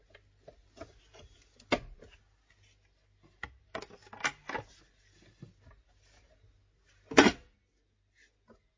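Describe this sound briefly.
Clinks, knocks and clicks of a stand mixer being set up: a metal dough hook handled and fitted over a stainless steel bowl of flour, and the head and plastic splash guard brought down into place.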